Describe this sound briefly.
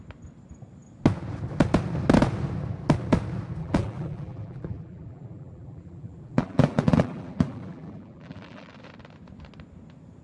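Aerial fireworks shells bursting overhead.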